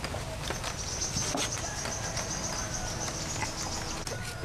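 An insect buzzes in a steady high whine that starts about half a second in and stops just before the end. Under it come scattered light clicks of duck eggs knocking against each other and against plastic egg trays as they are handled, with one sharper knock about one and a half seconds in.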